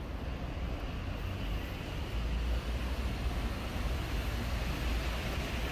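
City street traffic: a steady noisy drone that swells about two seconds in and eases near the end, as of a vehicle passing, over an uneven low rumble.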